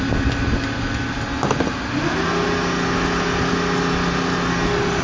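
A single sharp metallic clank, then a heavy-equipment engine revs up about two seconds in and holds a steady pitch, easing slightly near the end.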